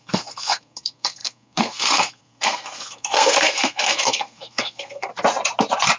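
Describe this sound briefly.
Plastic and foil wrapping being torn open and crinkled in short, irregular bursts with brief pauses between, as trading-card boxes and packs are unwrapped.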